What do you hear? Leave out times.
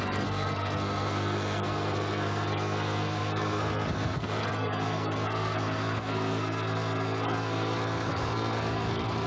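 Yamaha underbone motorcycle's small single-cylinder engine running steadily while riding at a constant speed.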